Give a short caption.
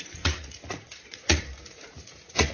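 Ice climber's tools and crampons striking a frozen icefall.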